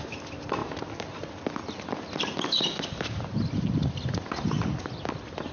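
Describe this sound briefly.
Tennis rally on a hard court: racket strikes and ball bounces heard as a run of sharp, irregular pops, with shoe steps between them.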